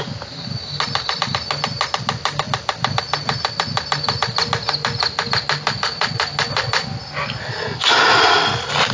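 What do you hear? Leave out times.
Fast, even chirring clicks of night insects run throughout.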